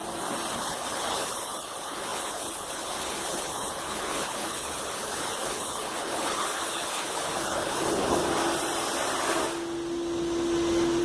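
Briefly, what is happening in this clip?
Robotic underbody car wash's high-pressure water jets spraying up at a car's underside: a steady rushing hiss.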